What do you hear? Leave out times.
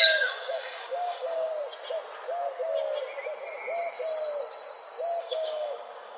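Morning birdsong.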